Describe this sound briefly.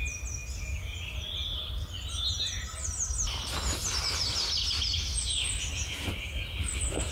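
A faint chorus of woodland songbirds, many overlapping chirps and trills.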